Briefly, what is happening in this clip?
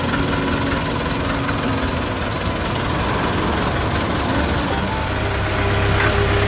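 JCB 3CX backhoe loader's diesel engine running steadily.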